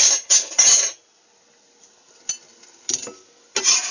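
A quick run of crisp crunching strokes, then quiet, then a few clicks of a kitchen knife on a plastic cutting board. Near the end comes a scrape as the blade gathers finely shredded cabbage across the board.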